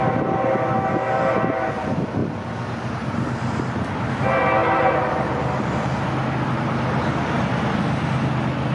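Norfolk Southern locomotive air horn sounding a chord in blasts: one held blast that stops about two seconds in, a shorter one about halfway through, and another starting near the end, over the steady rumble of the passing train.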